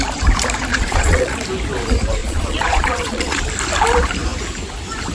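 Water lapping and small splashes close by, with faint, indistinct voices in the distance.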